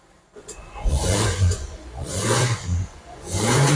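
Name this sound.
car engine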